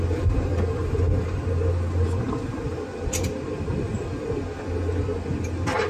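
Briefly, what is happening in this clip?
Lathe running with a steady machine hum, broken by a few sharp metallic clicks.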